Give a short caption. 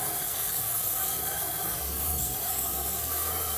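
Gas torch flame hissing steadily as it heats a cast iron tractor transmission housing.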